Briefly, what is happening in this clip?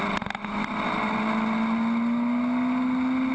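Suzuki Hayabusa's inline-four engine running hard at steady high revs on track, heard close from the bike's tail, with rushing wind noise. The engine note climbs slowly, holds.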